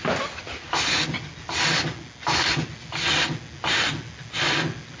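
Dana 44 ring and pinion gears being turned by hand under tension, the teeth meshing through yellow marking compound to run a gear contact pattern. It makes a short scraping stroke about every three-quarters of a second, seven or so in all.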